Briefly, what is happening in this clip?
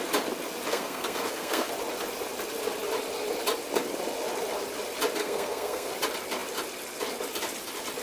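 Water from a garden hose spraying and splashing into the partly filled water tray of a CNC plasma table, filling it, with many small splashes and drips throughout.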